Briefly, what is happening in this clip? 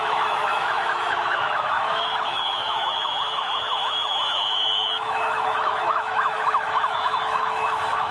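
Many police motorcycles and scooters sounding their sirens and horns at once, a deafening honk. Several wailing sirens rise and fall over one another above long held horn notes, in a continuous din.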